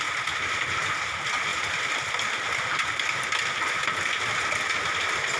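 Heavy hail and rain beating down on a house with tiles blown off its roof: a steady, dense hiss with no let-up.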